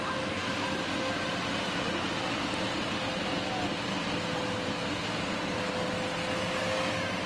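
Classic car's engine running steadily as the car drives slowly past.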